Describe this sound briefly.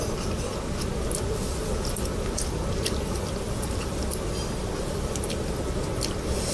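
A person chewing a mouthful of noodles, with a few short, sharp clicks scattered through.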